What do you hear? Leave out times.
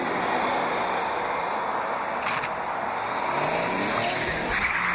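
Several cars accelerating hard past one after another, each engine note climbing through the revs and dropping back at every upshift.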